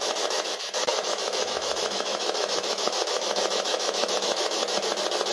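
Ghost-hunting spirit box sweeping through radio frequencies: a steady run of static chopped into rapid, even pulses, played while the group waits for an answer to their question.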